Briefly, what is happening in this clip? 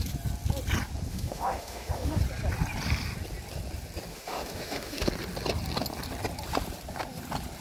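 Hoofbeats of horses walking on a dirt arena, with indistinct voices of people talking in the background.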